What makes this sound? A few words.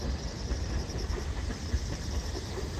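train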